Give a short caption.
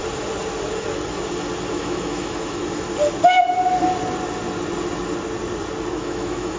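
Steam locomotive hissing steadily, with a few short knocks and clanks.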